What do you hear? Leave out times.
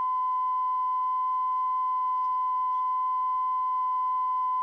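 Steady 1,000 Hz test tone played back from a 50-year-old stereo calibration tape on a Sony TC-350 reel-to-reel deck. The tone is recorded at 100% level, equal in both channels, for setting stereo balance.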